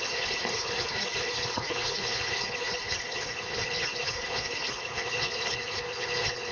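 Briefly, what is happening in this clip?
Metal lathe parting off a stainless steel ring, the parting tool cutting with a steady high squeal.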